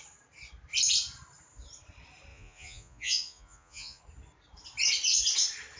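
Small birds chirping: short, high, irregular chirps, with a loud group about half a second in and a busier run of chirps near the end.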